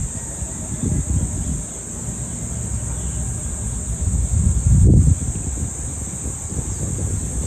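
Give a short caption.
Steady high-pitched chorus of insects.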